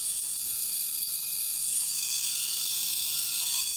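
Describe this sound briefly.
Handheld sonic vibrating device running with its tip pressed against an ultrasonic probe.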